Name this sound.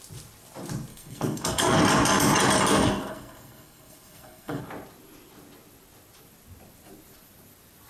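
router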